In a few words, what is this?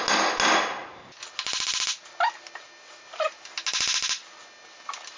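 hammer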